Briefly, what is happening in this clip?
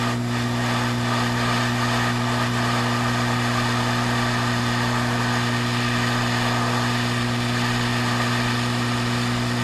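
Hot air rework station running steadily, a low blower hum with an even hiss of air, as it heats a new U2 Tristar charging chip on an iPhone logic board to melt its solder balls and reflow it into place.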